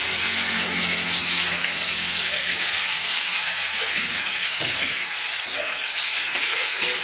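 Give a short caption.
Chicken pieces sizzling in a hot aluminium wok, a loud steady hiss, with a few knocks and scrapes of a metal spatula stirring them against the pan.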